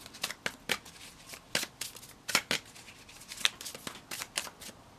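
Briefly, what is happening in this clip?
Tarot cards being shuffled and handled.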